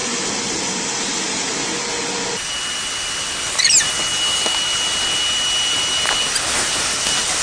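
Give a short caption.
Multipro wet-and-dry canister vacuum cleaner running steadily.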